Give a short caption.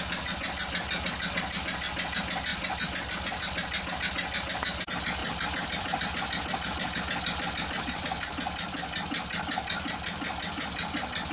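Homemade model twin-cylinder hot-bulb semi-diesel engine (20 mm bore, 36 mm stroke) running steadily on kerosene: an even, rapid beat of firing strokes with light mechanical clatter.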